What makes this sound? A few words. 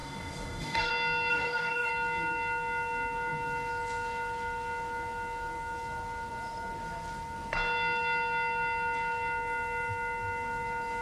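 bell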